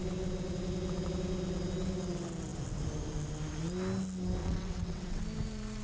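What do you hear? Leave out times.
Quadcopter's brushless motors and propellers buzzing steadily, heard from the GoPro on board.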